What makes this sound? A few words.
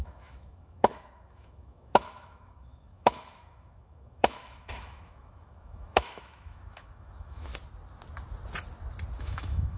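mallet strikes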